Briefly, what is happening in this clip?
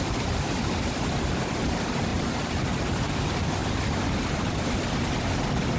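Heavy rain pouring steadily onto a flooded, paved parking deck, a dense, even rush of splashing drops.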